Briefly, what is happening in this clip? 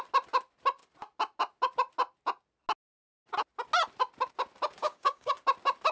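A string of different animal calls with short gaps between them. First come three drawn-out calls.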